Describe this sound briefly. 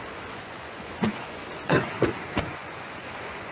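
A few short clicks and knocks over a steady low hiss.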